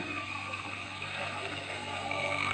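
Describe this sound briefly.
Swaraj 744 FE tractor's three-cylinder diesel engine running steadily at a distance, working under load through deep mud.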